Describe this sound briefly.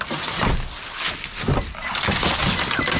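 Nissan pickup truck door swinging and shutting, with knocks, thuds and rustling as someone climbs into the cab.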